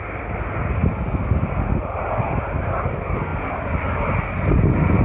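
PAC Cresco topdressing plane's turboprop engine and propeller droning steadily at a distance as the aircraft flies away after takeoff.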